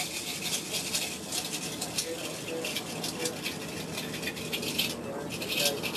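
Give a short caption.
A machine's engine running steadily with a low hum.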